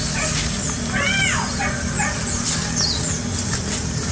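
A single short domestic-animal call, rising then falling in pitch, about a second in, followed by a few faint high chirps over a low steady hum.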